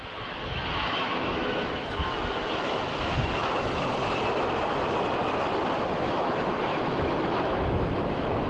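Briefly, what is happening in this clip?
Airbus A340-300's four CFM56 turbofan engines at takeoff thrust.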